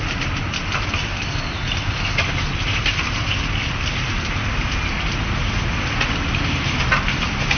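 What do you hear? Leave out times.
Water from a garden hose spraying and splashing onto a wire bird cage and the concrete under it, a steady gushing hiss with a few sharp ticks of water hitting the mesh, as the cage is hosed clean.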